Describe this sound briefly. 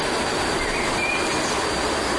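Steady rushing of water in a shallow rocky stream.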